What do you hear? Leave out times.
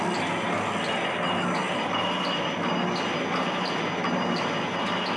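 Automatic barbed-wire making machine running steadily: a loud, continuous clatter of gears and the wire-twisting mechanism.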